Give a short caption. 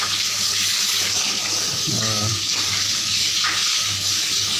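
Water spraying down onto water buffaloes and splashing on the wet concrete floor of the shed, a steady hiss: a shower to cool the animals.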